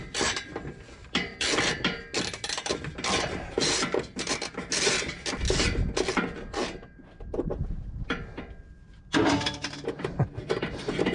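Hand ratchet on a long string of extensions clicking in quick, repeated strokes, backing out a bolt that has already broken loose. The clicking stops for about two seconds partway through, then starts again.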